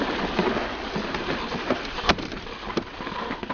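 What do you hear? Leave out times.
Summer toboggan sled running down a trough track: a loud, steady rumble and scraping of the runners in the channel, with frequent knocks and clatters as it takes the bends.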